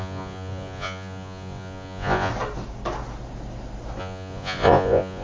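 A low steady hum with a few faint clicks, and one sharp knock about four and a half seconds in.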